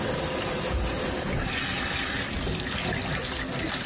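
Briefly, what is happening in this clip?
Kitchen faucet running into a stainless-steel sink as eggplants are rinsed by hand under the stream, the water splashing off them into a pot below.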